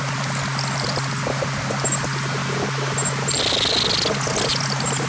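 Pond-side wildlife ambience: a dense, high-pitched chirring chorus, with a louder buzzing burst about three and a half seconds in, over a steady low hum.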